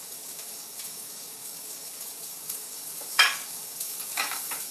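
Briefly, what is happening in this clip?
Chopped garlic and onion sizzling in hot coconut oil in a wok, with a slotted spatula scraping and clicking against the plate and pan.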